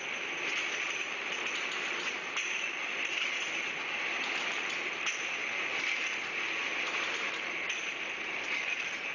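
Bottle filling and capping machine with its conveyor and star wheel running: a steady mechanical noise with faint scattered ticks.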